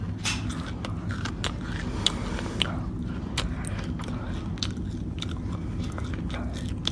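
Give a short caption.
A person chewing crunchy pretzels right at the microphone.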